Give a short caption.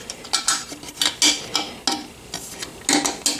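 Metal-on-metal clinks and clicks as a metal skid plate and its brackets and spacers are worked onto a motorcycle's center stand tube and studs by hand.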